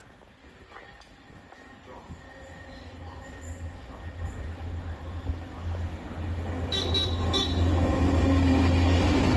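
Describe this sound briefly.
Network Rail multi-purpose vehicle (MPV), a diesel rail unit, approaching and running through the platform.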